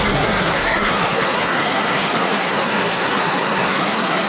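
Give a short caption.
Flowing water: a steady, even rush with no change in level.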